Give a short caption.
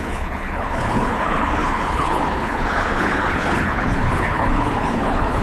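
City street traffic.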